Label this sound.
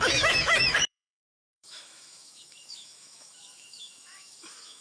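ambience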